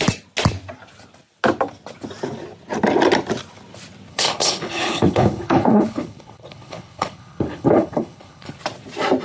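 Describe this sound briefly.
Steel pipe clamps being set and tightened on a wooden frame: a dozen or so sharp metallic clicks and knocks of the clamp jaws on the pipe, at irregular spacing, with softer handling noise between them.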